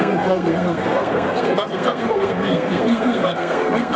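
Speech: a man talking into reporters' microphones over the chatter of a crowd around him.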